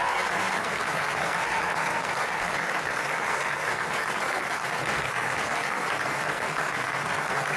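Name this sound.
applause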